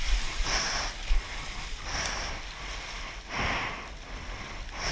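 Whitewater rushing and splashing around a surfboard, rising and falling in surges about every second and a half.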